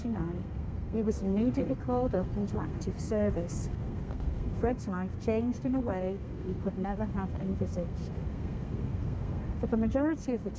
freddie gilroy and the belsen stragglers ... on the north bay promenade at Scarborough is possibly a three times size of an old man looking out to sea ... he sits cradling a walking stick sat on an equally impressive seat ... many people stop to read the information board ... so that is what we did ... about 3:20 we get dumped on by a large wave hitting the sea wall ...
Scarborough, UK, 4 September 2015, 10:22